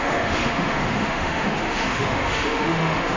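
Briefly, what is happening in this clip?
Handheld electric heat gun blowing steadily while warming vinyl wrap film on a car's body panels.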